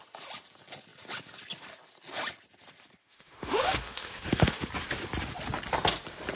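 A zipper on a nylon compression packing cube being pulled along, with the fabric rustling as it is handled, starting about halfway through.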